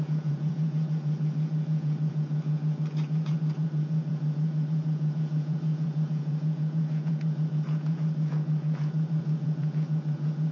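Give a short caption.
Chevy Silverado pickup idling steadily in the cold after a remote start, with a low, even hum.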